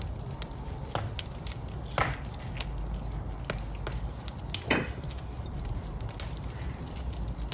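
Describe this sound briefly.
Split wood logs burning in a brick fireplace: a steady low rush of flame with sharp, irregular pops and snaps from the burning wood.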